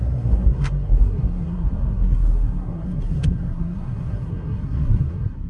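Low, steady engine and road rumble inside a Honda Civic's cabin as it drives slowly. Two short sharp clicks stand out, about half a second in and again about three seconds in.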